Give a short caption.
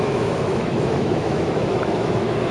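Electric commuter train running slowly over the station tracks: a steady rumble with a faint motor whine.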